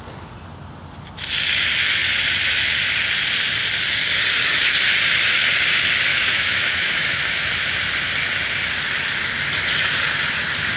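Bacon sizzling in a hand-forged egg spoon. The hiss starts suddenly about one and a half seconds in, grows louder a few seconds later and cuts off abruptly near the end.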